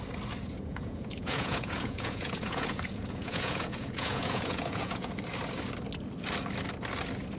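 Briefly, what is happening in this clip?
Paper fast-food bag and burger wrapper crinkling and rustling in irregular bursts as hands dig through them.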